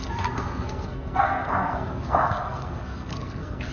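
A dog barking twice, about a second apart.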